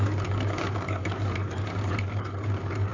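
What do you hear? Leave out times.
Sticks of chalk clatter and rattle onto a dish in short bursts.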